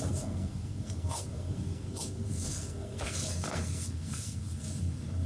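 Graphite pencil scratching faintly on paper in short sketching strokes, with a couple of sharper ticks a little before and after three seconds in, over a low steady hum.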